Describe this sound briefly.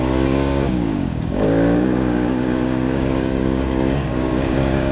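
Yamaha dirt bike engine heard close up from the bike, pulling hard through the gears: the pitch climbs under throttle and drops sharply at each gear change, several times over.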